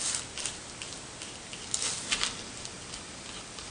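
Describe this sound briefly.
Paint pen tip scratching and dabbing on a paper hang tag in short, irregular strokes.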